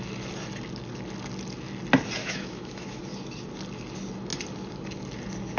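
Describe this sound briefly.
Creamy spinach in a cream-and-parmesan sauce simmering in a skillet: a steady soft bubbling and sizzling, with a low steady hum beneath and a few sharp clicks now and then.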